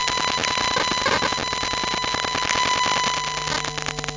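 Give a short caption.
Electromagnetic emissions from a wifi router, picked up by a telephone pickup coil: steady electrical tones under buzzing static.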